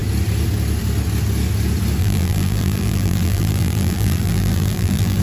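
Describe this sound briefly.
Dodge Viper SRT-10's 8.3-litre V10 idling.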